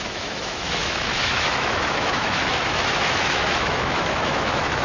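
Wind rushing over the microphone from a moving car, a steady noise that grows louder about a second in.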